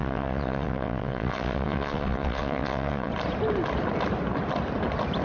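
Drill team cadets' boots stamping on asphalt and their drill rifles being slapped and handled: a string of sharp knocks at uneven intervals, with voices murmuring in the background.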